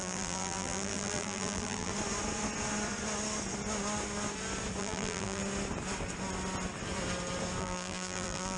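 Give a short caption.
Hornet-class dirt race car's engine running under way, heard from inside the cockpit, its pitch slowly rising and easing.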